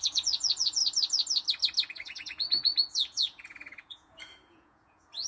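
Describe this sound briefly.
Goldfinch × canary mule singing: five or six loud phrases of fast trills and rolls with short rising and falling notes, some of them canary-like, separated by brief pauses.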